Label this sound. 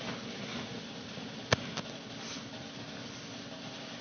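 room tone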